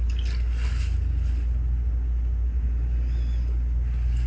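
A steady low rumble in the background, with soft rustling of an isopropyl-soaked paper towel being rubbed over a circuit board in the first second or so, and a single click near the end.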